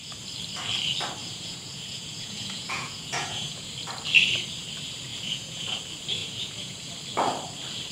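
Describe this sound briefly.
Crickets chirping.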